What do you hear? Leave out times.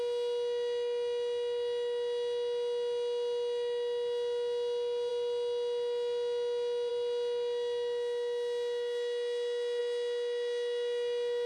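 Electromechanical fire-station siren sounding one steady, loud tone, the memorial signal for the Warsaw Uprising's 'W' hour.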